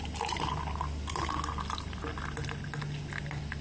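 Thick milkshake poured from a mixer jar into a glass, splashing and gurgling. It is busiest in the first couple of seconds and thins to scattered drips and splashes as the glass fills.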